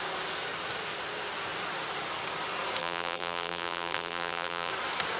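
Steady buzzing of a honeybee colony in an open Layens hive, a continuous hum of many bees.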